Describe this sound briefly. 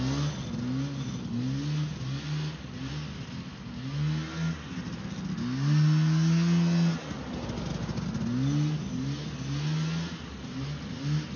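A 49-year-old John Deere snowmobile's two-stroke engine revving up and easing off over and over as the sled is ridden around in laps, getting louder as it comes close and fading as it pulls away.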